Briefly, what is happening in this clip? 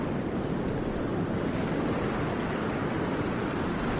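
Small ocean waves breaking and washing up a sandy beach among rocks.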